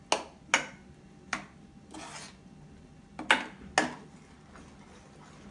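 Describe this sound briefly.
Steel spoon stirring a thick masala paste in a frying pan, knocking and scraping against the pan's sides and base in irregular strokes, with a few longer scrapes.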